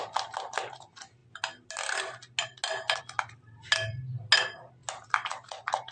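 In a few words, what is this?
spoon and bowl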